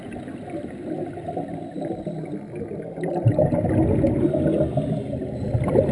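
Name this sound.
scuba bubbles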